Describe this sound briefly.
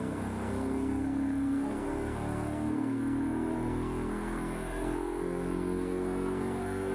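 Gen 3 Hemi V8, built from a 5.7-litre Chrysler engine out to about 400 cubic inches, running on an engine dynamometer.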